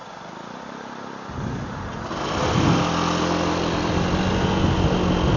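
Honda Dio scooter's engine pulling away from a stop: quiet at first, then picking up about one and a half seconds in and settling into steady revs as the scooter gets under way, with rising road and wind noise.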